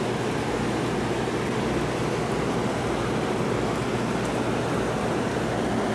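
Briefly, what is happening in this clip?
Steady, even rushing of circulating aquarium water.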